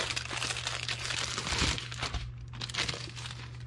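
Plastic packaging crinkling as it is handled and unwrapped. The rustle is dense for about two seconds, dies down, then comes back briefly near the end.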